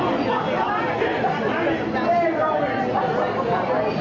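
Steady chatter of many people talking at once in a crowded room, with no single voice standing out.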